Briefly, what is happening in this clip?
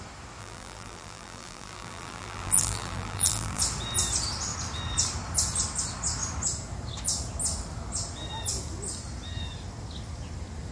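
Woodland ambience.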